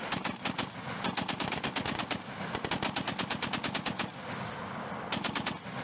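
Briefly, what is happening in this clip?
.50-calibre M2 Browning heavy machine gun firing in several long bursts of rapid shots, with short pauses between them.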